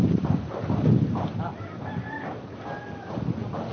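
A rooster crowing faintly in the background, over low background noise.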